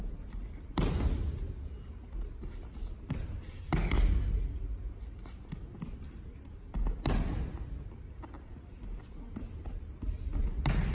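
Aikido breakfalls: a thrown partner's body and arms slapping onto tatami mats, four loud slams about three to four seconds apart, each echoing through a large hall.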